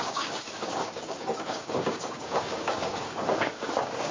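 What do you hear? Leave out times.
Bathwater splashing and sloshing irregularly as legs in stockingfoot chest waders are lifted out of a full tub, with water running and dripping off the waders.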